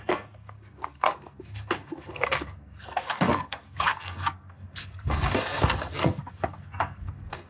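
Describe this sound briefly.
A run of irregular knocks and clanks, some ringing briefly, over a faint low hum.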